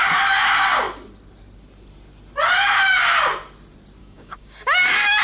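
A boy screaming in pain three times, each high scream lasting about a second. He is crying out as his legs, bent by infantile paralysis, are forcibly straightened.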